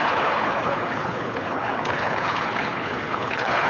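Ice hockey practice ambience in an arena: a steady wash of skates on ice and background voices, broken by a few sharp clacks.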